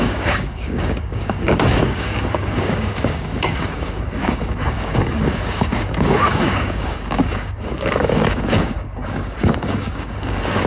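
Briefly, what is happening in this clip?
A fabric seat cover being pulled and tugged over a vehicle's rear bench seat: rustling cloth with scattered knocks and sharp clicks.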